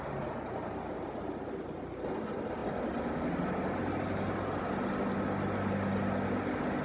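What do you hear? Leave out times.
John Deere 445 lawn tractor's liquid-cooled Kawasaki V-twin engine running at a steady idle.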